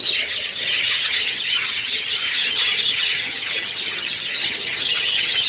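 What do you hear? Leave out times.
A flock of budgerigars chattering continuously: a dense mass of warbling, chirps and squawks with no break.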